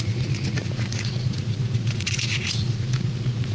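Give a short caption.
Foil wrapper of a chocolate egg crinkling and crackling in irregular bursts as it is peeled open, with a low steady hum underneath.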